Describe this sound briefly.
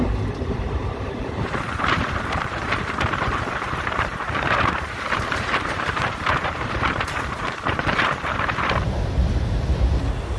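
Passenger train running, heard from inside the coach of the 13147 Uttar Banga Express.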